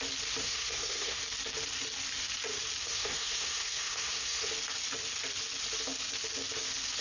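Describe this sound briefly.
Sliced onions, garlic and chilies sizzling in hot oil in a nonstick wok, sautéed as the base of the dish. A spatula stirs them, scraping and tapping against the pan now and then.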